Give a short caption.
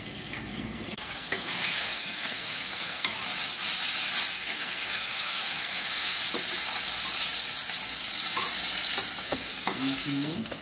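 Fish pieces frying in hot oil in a kadai.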